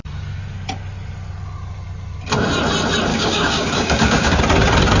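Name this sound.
tractor engine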